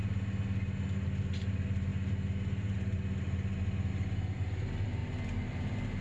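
Steady drone of a tractor engine and the John Deere pull-type combine it drives, heard from inside the tractor cab while the pickup feeds a barley swath into the combine.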